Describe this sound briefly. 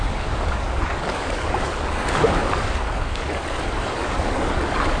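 Small waves washing on a lakeshore: a steady rush of water that swells and ebbs.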